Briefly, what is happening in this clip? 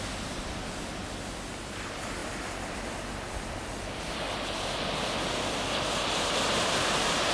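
Small ocean surf breaking and washing up the sand in a continuous rushing hiss. It swells and eases with each set of waves.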